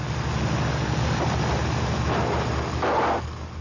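Piston engines of a Canadair Argonaut airliner, throttled back, droning steadily under a rush of airflow noise as the aircraft slows toward the stall. The rush swells louder a little after three seconds in.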